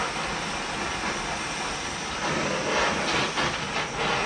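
Oxy-fuel cutting torch flame hissing steadily as it heats a steel pipe for bending, with a few brief surges about three seconds in.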